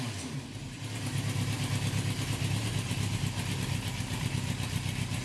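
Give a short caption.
Kawasaki Z1100R's air-cooled inline-four engine idling, still warm from a ride.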